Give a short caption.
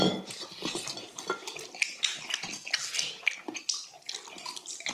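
Mukbang eating sounds: broth slurped from a stainless steel bowl and food chewed, with chopsticks and spoons clicking against steel bowls.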